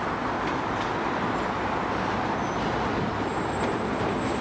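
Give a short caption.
Northern Ireland Railways diesel multiple units passing close, engines and wheels running steadily over the track.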